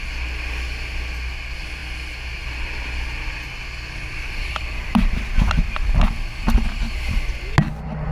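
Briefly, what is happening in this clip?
Speedboat under way: a steady low engine drone under a hiss of wind and water.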